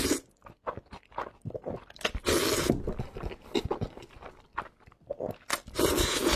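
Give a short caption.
Close-miked eating of noodles in black bean sauce.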